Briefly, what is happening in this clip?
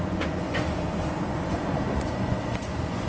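Forklift running as it works a load: a steady mechanical hum with a faint held whine, and a few light clicks and rattles of metal.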